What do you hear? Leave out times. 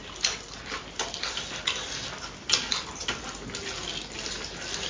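Close-up eating sounds: wet squishing as fingers mix rice and curry by hand, with chewing and lip-smacking. They come as a dense, irregular run of small wet clicks.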